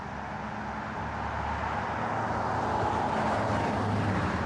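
Volkswagen Tiguan SUV driving by, tyre and engine noise swelling to a peak about three and a half seconds in, then easing slightly.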